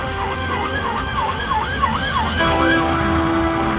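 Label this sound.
siren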